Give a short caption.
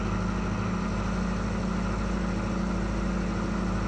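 Inboard marine diesel engine idling steadily just after a cold start.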